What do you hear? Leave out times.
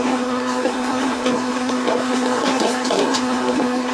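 A hand mixing milk into crumbly flour in a stainless steel bowl.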